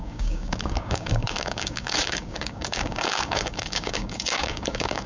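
Donruss Optic foil trading-card pack being torn open and crinkled by hand: a run of crackly rustles and rips that starts about half a second in and grows louder in the second half.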